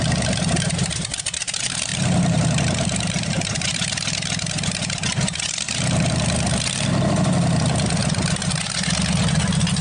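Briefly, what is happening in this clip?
The engine of a 1950 Ford F1 rat rod truck running with an uneven, pulsing low rumble.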